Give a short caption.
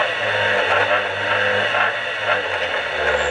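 Dirt-track race car's engine idling, heard from inside the cabin, its pitch rising and falling a few times as the throttle is blipped.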